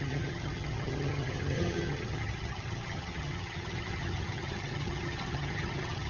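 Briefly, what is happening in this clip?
An off-road recovery vehicle's engine running at low, steady revs with a deep rumble.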